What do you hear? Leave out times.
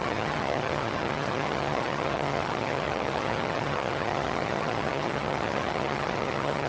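River water rushing and splashing over rocks in small whitewater rapids: a steady, even rush with no breaks.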